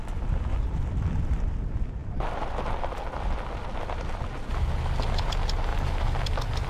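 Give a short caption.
Wind buffeting a microphone mounted on the hood of a pickup truck, with tyre and road noise from driving a gravel road.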